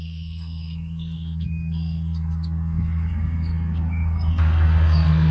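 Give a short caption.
A low, steady engine hum grows louder and louder.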